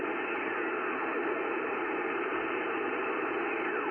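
Hiss of band noise from an ICOM IC-7300 HF transceiver's receiver, tuned steadily across the 20-metre band in upper sideband. A few faint whistles glide down in pitch as the dial sweeps past other signals.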